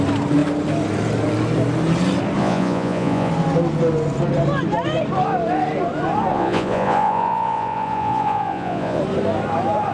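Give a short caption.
3-litre banger racing cars running on the track, several engines revving up and down over one another.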